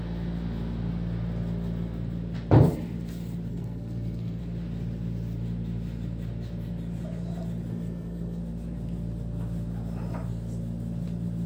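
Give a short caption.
A steady low electrical hum.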